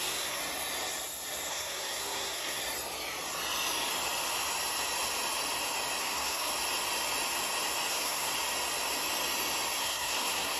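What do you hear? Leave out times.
Brazing torch flame running on a copper joint of a replacement refrigeration solenoid valve.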